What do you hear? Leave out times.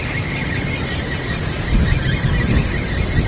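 Steady outdoor background noise at a lakeside.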